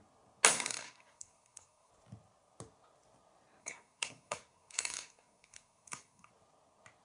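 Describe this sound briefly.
K'nex plastic rods and connectors clicking and snapping together as they are handled and assembled, in irregular scattered clicks with a couple of short rattles.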